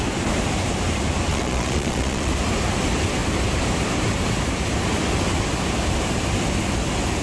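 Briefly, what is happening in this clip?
Loud, steady roar of Niagara's Bridal Veil Falls crashing onto the rocks at close range, with churning spray and white water.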